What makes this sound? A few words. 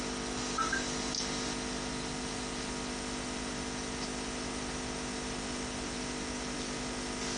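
hum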